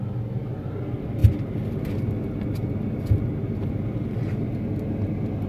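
Fridge freezer running with a steady low hum, broken by two short knocks about one and three seconds in.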